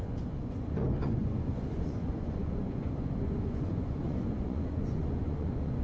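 Steady low rumbling background noise, with one sharp knock about half a second in.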